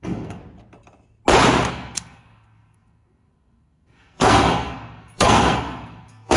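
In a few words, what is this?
pistol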